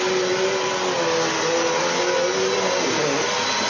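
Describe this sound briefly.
A Vax Energise Pulse Pet 750 W bagless upright vacuum cleaner running while being pushed back and forth over carpet, picking up grit.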